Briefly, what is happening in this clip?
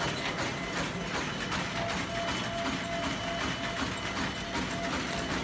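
Disposable polyethylene glove making machine running: a dense, fast mechanical clatter from its press and conveyor.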